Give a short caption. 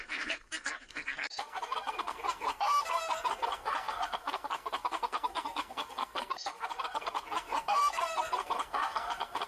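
A flock of domestic ducks quacking in rapid, overlapping calls.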